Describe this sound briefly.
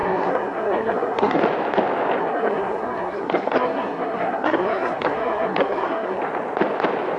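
Aerial fireworks bursting: a run of irregular sharp bangs and pops, sometimes several in quick succession, over a steady noisy background.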